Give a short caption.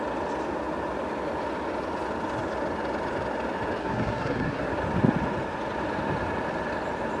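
Class 37 diesel locomotive's English Electric engine running steadily as it approaches at the head of a train, growing louder as it nears, with a few knocks along the way.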